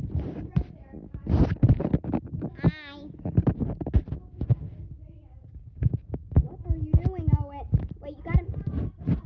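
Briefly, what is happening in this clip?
Children's voices calling out in snatches over a busy stream of thumps and knocks from running feet, jumping and the handheld camera being jostled.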